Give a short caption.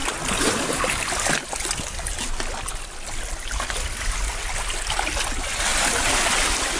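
Seawater sloshing and splashing among rocks close to the microphone, with a low rumble underneath.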